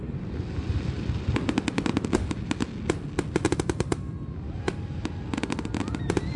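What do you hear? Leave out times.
Aerial fireworks display.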